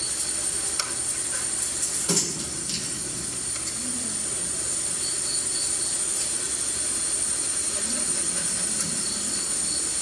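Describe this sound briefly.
A kitten hissing and spitting in short bursts, a defensive threat at a dog, several times over the stretch.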